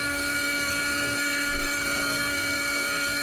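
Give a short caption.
Air-driven pilot-ladder winch running steadily as it heaves up the combination ladder: a loud machine whine made of several steady tones that hold unchanged throughout.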